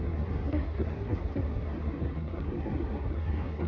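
Freight train cars rolling across a high railway trestle bridge, a steady rumbling noise with a few faint clicks.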